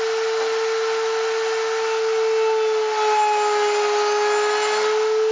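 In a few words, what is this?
router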